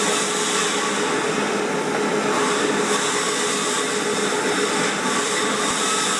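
Iron Horse Machine Works 3015 planetary concrete floor grinder running steadily while stripping carpet glue, with the carpet backing still stuck in it, off a concrete floor, with no added weight on the head. A loud, even grinding noise with a constant motor whine.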